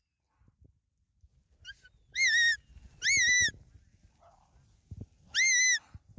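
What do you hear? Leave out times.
Herding whistle signals to a stock dog working cattle: several quick runs of short high pips.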